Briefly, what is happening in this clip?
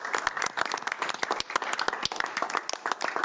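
Applause: a roomful of people clapping steadily.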